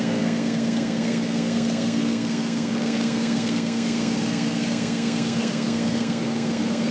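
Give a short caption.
Light airplane's piston engine and propeller droning steadily in cruise, heard inside the cockpit as a loud, even hum over cabin noise.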